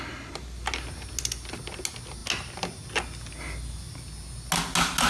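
Socket ratchet clicking in short runs as it turns a bike crank arm's cinch bolt, with a few louder clicks near the end.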